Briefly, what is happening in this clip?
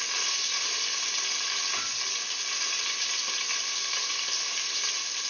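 Flour-coated torpedo scad (chencaru) frying in hot oil in a covered pan: a steady sizzle with a few small pops of oil.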